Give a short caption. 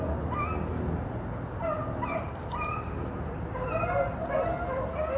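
A pack of hounds baying on a scent trail, with many short, repeated calls overlapping one another.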